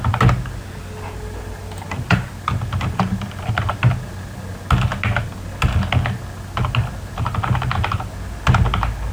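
Typing on a computer keyboard: quick runs of key clicks in irregular bursts, broken by short pauses.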